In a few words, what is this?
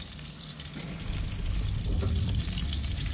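frying food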